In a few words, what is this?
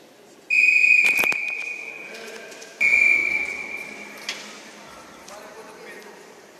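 whistle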